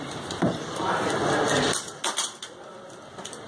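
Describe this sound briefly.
A smartphone's cardboard retail box being handled on a desk.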